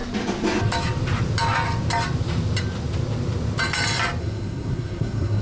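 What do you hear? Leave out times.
Metal spatula scraping and tapping on a flat steel griddle as it turns pieces of intestine for gopchang stir-fry.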